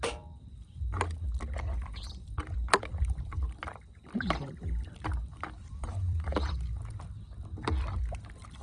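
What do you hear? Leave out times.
Scattered clinks and knocks of a lid and utensil against an aluminium cooking pot of rice and potatoes, with some sloshing of the cooking water inside.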